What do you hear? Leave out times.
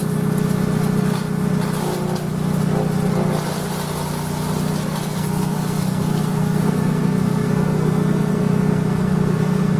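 Grillo G131's 18 hp Vanguard V-twin engine running steadily at working speed, driving a Caravaggi BIO 150 chipper shredder.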